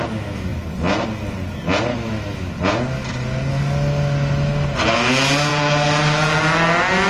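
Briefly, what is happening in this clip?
Rally car engines at full throttle.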